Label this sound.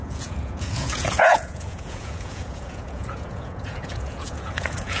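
dog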